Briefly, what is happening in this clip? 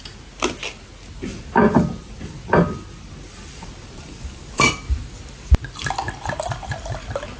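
A glass wine bottle being handled and opened at a glass-topped table: a series of sharp clinks and knocks.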